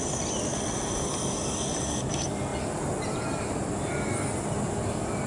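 Steady low background rumble with a few faint short bird chirps in the second half. A thin high whine in the first half stops suddenly about two seconds in.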